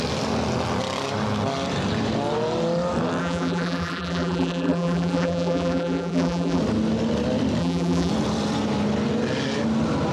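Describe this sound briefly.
A pack of dirt-track pure stock and four-cylinder race cars running laps together, many engines at once, their notes rising and falling as the cars pass. The cars are running in the rain-soaked dirt track rather than racing.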